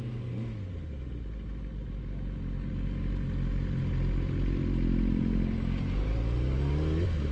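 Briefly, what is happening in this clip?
Sport motorcycle engine heard from the rider's helmet camera.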